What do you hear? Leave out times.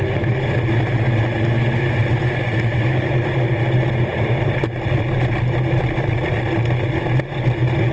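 A Legends race car's Yamaha 1250 cc motorcycle four-cylinder engine running hard at high revs, heard from inside the cockpit.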